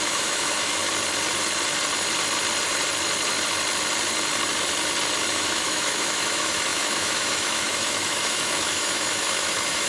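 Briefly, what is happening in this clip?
Electric drill running steadily at constant speed with a thin high whine, spinning a homemade fly cutter on a lathe milling attachment as it mills a flat on a mild steel bar.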